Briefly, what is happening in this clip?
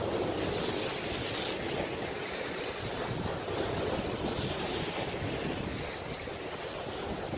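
Sea waves washing and breaking against shoreline rocks in a strong wind, with wind buffeting the microphone: a steady rush of surf that swells and eases a little.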